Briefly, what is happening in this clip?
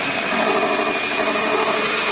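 Cordless drill spinning a bi-metal hole saw through the aluminum wall of a trailer, a steady grinding cut with a thin high whine.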